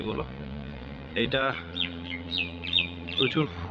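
A bird calling: a quick run of five or six short, high chirps, each sliding downward.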